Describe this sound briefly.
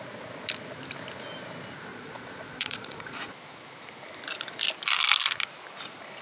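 Small hard pearls clicking against each other in a palm and against the mussel shell as they are picked out.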